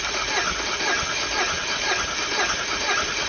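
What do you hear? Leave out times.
Peugeot 1.6 L TU5JP4 petrol four-cylinder engine turned over on its starter motor with an even, rhythmic cranking. It is being cranked for a compression test of cylinder two, which builds to a healthy 16 kg/cm².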